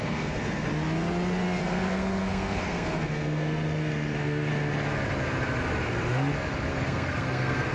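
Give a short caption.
Polaris RMK EVO youth snowmobile engine running under throttle, its revs rising and falling again and again as the rider accelerates and eases off.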